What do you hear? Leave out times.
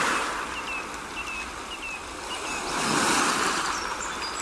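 Nature ambience.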